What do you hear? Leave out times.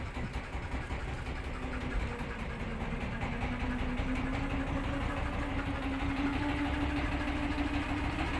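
Boat engine idling steadily.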